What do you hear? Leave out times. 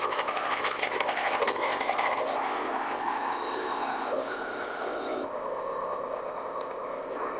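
Scale RC crawler on an MST CFX chassis driving over rocks: its 27-turn brushed 540 motor and geared drivetrain whine, the pitch rising and falling with the throttle.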